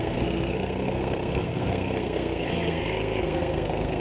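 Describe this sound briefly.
Small go-kart engine running hard, heard from on board.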